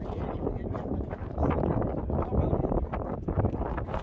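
A group of people laughing and talking, with wind buffeting the microphone.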